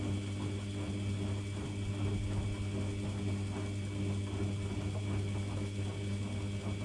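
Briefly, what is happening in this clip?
Currys Essentials washing machine running mid-cycle.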